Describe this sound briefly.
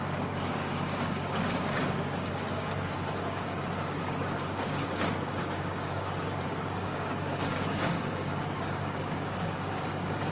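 Tractor engine running steadily while driving a front-mounted reaper binder cutting wheat.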